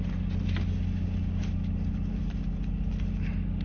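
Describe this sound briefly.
Steady low drone of a fishing vessel's running machinery, with scattered light crackles and scrapes over it.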